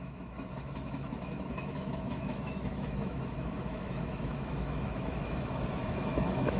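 Union Pacific excursion train's passenger cars rolling past on the track, a steady rumble of wheels on rail that grows gradually louder, heard from inside a car.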